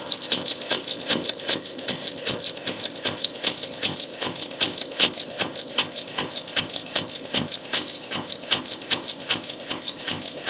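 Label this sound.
insertion machine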